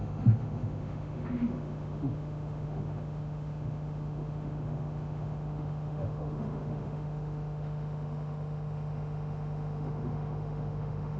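Steady electrical hum from the hall's sound feed, with faint scattered knocks and rustles; a sharper knock comes less than half a second in.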